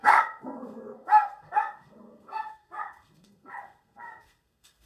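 Small dog alarm-barking at someone arriving at the house: a rapid run of about eight loud barks, roughly two a second, the loudest near the start, stopping about four and a half seconds in.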